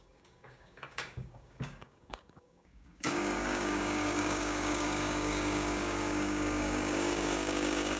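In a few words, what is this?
espresso machine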